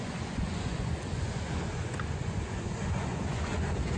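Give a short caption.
Ocean surf breaking and washing in over a rocky cobble shore, swelling and easing, with wind buffeting the microphone.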